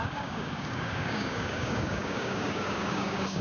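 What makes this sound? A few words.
road traffic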